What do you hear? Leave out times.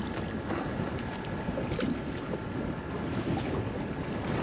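Choppy water slapping against the hull of a small center-console fishing boat, with wind buffeting the microphone.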